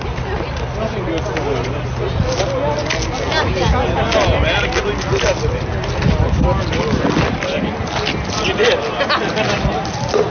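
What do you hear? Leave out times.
Indistinct chatter of a group of people talking at once, with no clear words, over a low steady background hum.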